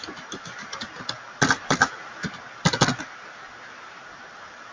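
Typing on a computer keyboard: a run of light, irregular keystrokes, then a few louder key clicks about one and a half and three seconds in.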